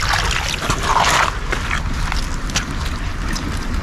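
Rustling and scraping as a trapped beaver in its foothold trap is handled on wet gravel, with a short louder scuffle a little over a second in and a few light clicks after it. Water trickles faintly underneath.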